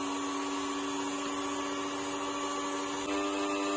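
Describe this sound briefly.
Electric hand mixer running steadily with its beaters in a bowl, whipping cream with cocoa powder, sugar and chocolate syrup.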